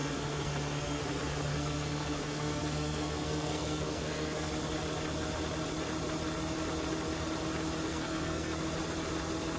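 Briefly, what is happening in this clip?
Suzuki Bandit 600S motorcycle's inline-four engine running at a steady, unchanging speed, with a hiss over it.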